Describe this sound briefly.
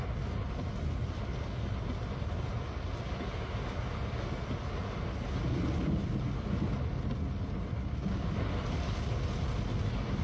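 Heavy rain on a car, heard from inside the cabin as it moves along a wet road.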